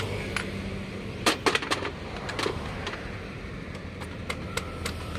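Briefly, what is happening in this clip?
Pneumatic impact wrench working on truck wheel nuts: a series of sharp metallic knocks.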